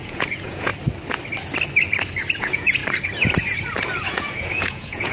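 Jogging footsteps on an asphalt road, about two steps a second, with birds chirping briefly in the middle.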